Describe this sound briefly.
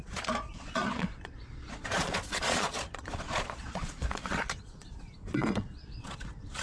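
Latches and lid of a Front Runner plastic storage box being opened and handled: a quick string of sharp clicks and knocks. Scattered knocks follow, with stretches of rustling as clear zip pouches and packets are taken out.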